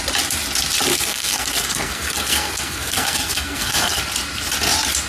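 Water from a garden hose spattering and trickling over a cow's leg and the wet concrete floor as an abscess is flushed out, a steady hiss broken by many small irregular splashes and crackles.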